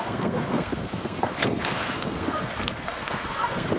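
Wind buffeting the camera microphone in a steady rush, with faint voices of people and a few light clicks.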